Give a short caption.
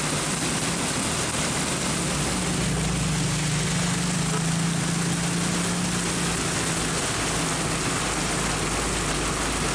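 Heavy rain pouring steadily while truck engines run as trucks drive through flood water on the road.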